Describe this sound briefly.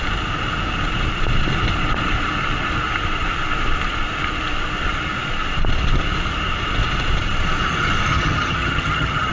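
Steady wind and road noise from a mountain bike rolling over rough asphalt, with sharp knocks and rattles as it hits bumps.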